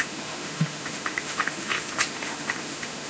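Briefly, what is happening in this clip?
A cat chewing its food: faint, irregular clicks and crunches of biting and chewing, in uneven clusters.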